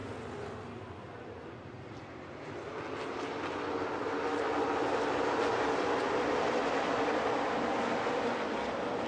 Madison International Speedway - ARCA Midwest Tour Race
Recorded at the Joe Shear Classic an ARCA Midwest Tour Super Late Model Race at Madison International Speedway. This starts just prior to driver introductions and goes through the driver introductions, the command to start engines, the 200 lap race and the victory lane interview with the winner.